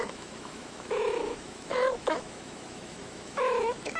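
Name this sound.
cat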